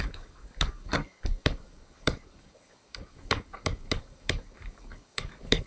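Pen stylus tapping and clicking on a tablet screen while handwriting: a string of sharp, irregular clicks, about three a second, with a short lull in the middle.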